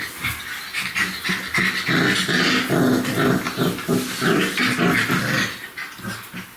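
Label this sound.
puppy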